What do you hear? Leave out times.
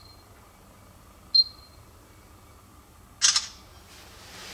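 Samsung Galaxy phone camera app.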